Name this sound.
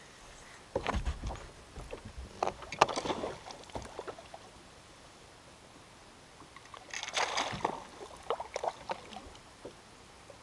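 fish splashing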